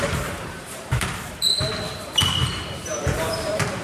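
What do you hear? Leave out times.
Live basketball game sounds in a gym: a basketball bouncing on the hardwood court, sneakers squeaking with short high squeaks, and players' and spectators' voices, all echoing in the large hall.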